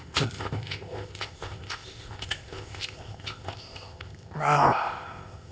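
Close-miked chewing and biting, a string of small sharp mouth clicks and crunches. About four and a half seconds in, a short, louder breathy vocal sound.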